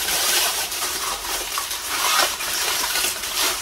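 Rustling and crinkling of white packing wrap as a statue is unwrapped and lifted out of it, a continuous run of small irregular crackles.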